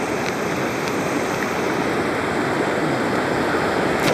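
River rapids rushing steadily, the churning whitewater of a fast jungle river.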